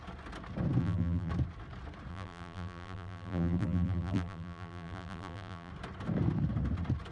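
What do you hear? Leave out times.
Windshield wipers of a Peugeot 408 sweeping on an intermittent setting, heard from inside the car.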